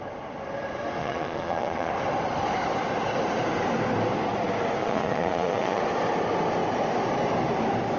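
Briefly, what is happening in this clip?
JR East E231-500 series Yamanote Line electric train pulling into the platform and braking to a stop.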